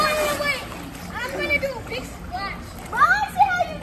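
Children's high-pitched voices in a swimming pool, with water splashing; the biggest splash comes right at the start.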